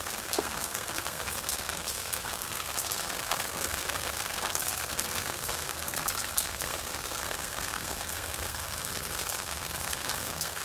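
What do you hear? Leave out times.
Steady rain falling, an even hiss with scattered tapping drops.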